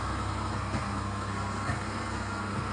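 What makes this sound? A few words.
electric hoist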